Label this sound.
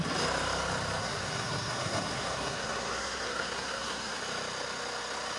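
reciprocating saw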